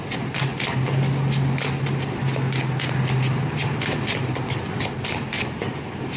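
Paper divination word cards being handled and laid out on a table: light irregular clicks and taps, several a second. A low steady hum comes in about half a second in and fades a few seconds later.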